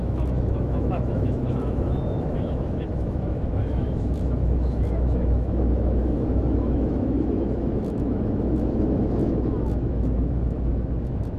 Poznan, Winogrady district, PST route - tram line 16
traveling on the fast tram route towards Piatkowo district (big residential district in north of Poznan). the tram car is an old model from the 80s. most of its parts rattle, vibrate, grind and whine during the ride. tram is full of passengers. conversations, phone calls, sighs due to crowd.
Poznan, Poland